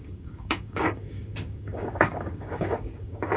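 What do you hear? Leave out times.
Plastic MC4 solar cable connectors and their cables being handled and pushed together: scattered light clicks, taps and rustling, over a faint steady low hum.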